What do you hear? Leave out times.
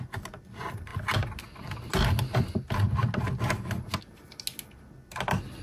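Irregular clicking and tapping on the keys of a Lenovo ThinkPad T560 laptop keyboard, in short clusters with pauses between them and a few sharper knocks.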